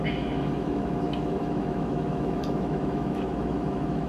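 Steady kitchen room tone with a low hum, broken by a few faint short clicks.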